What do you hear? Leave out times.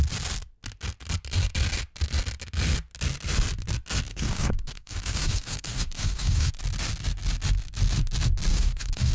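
Hook-and-loop (Velcro) tape, a blue loop strip and a white hook strip, worked close on the microphone: a continuous loud, crunchy, scratchy crackle broken by many brief gaps.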